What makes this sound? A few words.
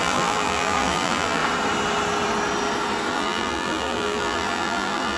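vacuum cleaner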